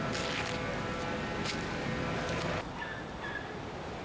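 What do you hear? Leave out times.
Motor scooter engine running close by with street noise and a few sharp clicks.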